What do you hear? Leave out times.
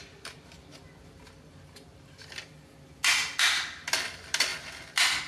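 Hard plastic clicks and clacks of a toy truck with a plastic cage trailer being handled.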